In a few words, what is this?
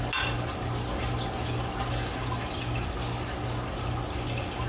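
hum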